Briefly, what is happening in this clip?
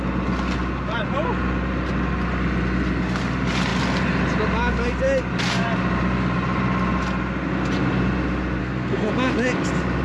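A boat's engine running steadily.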